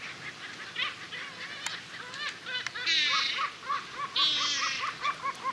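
A flock of gulls calling: repeated short arching cries, then two long harsh squawks about halfway through, followed by a fast run of short calls about four a second.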